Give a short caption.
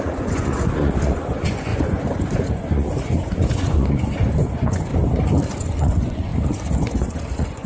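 Wind buffeting the microphone: an irregular low rumble that rises and falls in quick gusts.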